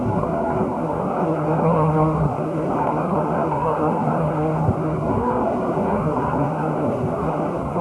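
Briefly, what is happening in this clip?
Engine and road noise of a moving vehicle heard from inside the cab: a steady rumble.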